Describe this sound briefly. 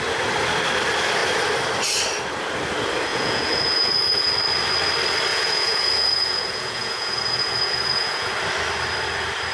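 Two-car KiHa 110 series diesel railcar pulling into the station past close by, its wheels and running gear rumbling.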